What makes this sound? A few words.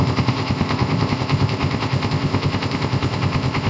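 motorcycle engine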